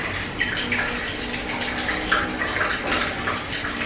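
Water running and splashing from a washing machine's small emergency drain hose into a plastic bowl. The machine is being drained by hand because it will not spin, which the owner thinks is due to a clog that keeps it from pumping the water out.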